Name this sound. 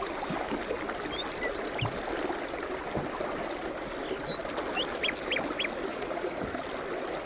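stream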